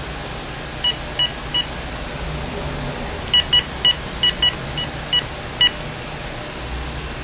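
Telephone keypad beeping as a number is dialled: short, same-pitched key beeps, three in quick succession, then after a pause eight more, over a steady low background hum.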